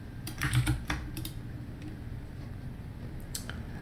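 Computer keyboard keys clicking as a long password is typed: a quick run of keystrokes in the first second and a half, then a single click near the end.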